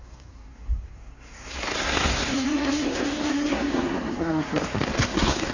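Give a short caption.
Small novelty fireworks burning.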